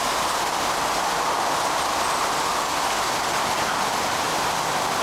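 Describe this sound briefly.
Steady outdoor ambience: an even, rustling hiss with no distinct events.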